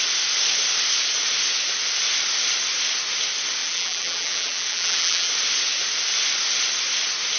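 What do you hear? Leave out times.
Peeled shrimp frying in melted butter in a nonstick pan.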